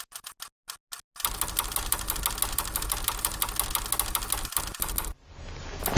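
Rapid, evenly spaced mechanical clicking, sparse at first, then from about a second and a half in a denser clatter over a low steady hum. It stops shortly before the end, and a loud low boom swells up at the close.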